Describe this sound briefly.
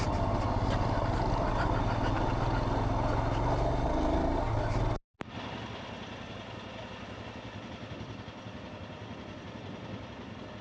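Motorcycle engine running under way on a gravel track, with wind and road noise on the mounted camera's microphone.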